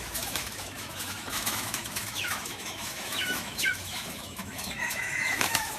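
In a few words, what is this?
pigeon wings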